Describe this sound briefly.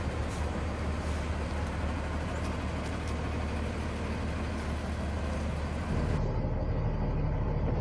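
Diesel pusher motorhome engine running at low speed while reversing with a trailer in tow, a steady low drone.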